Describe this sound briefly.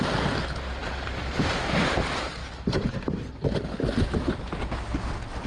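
Wind buffeting the microphone, over rustling and scattered knocks as cardboard boxes and plastic wrapping are rummaged through in a dumpster.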